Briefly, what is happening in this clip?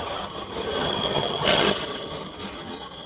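Beijing Subway Line 2 train running into the platform and slowing, a steady loud rumble and hum of the moving cars.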